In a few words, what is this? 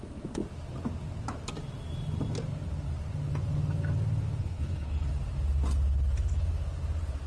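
starter motor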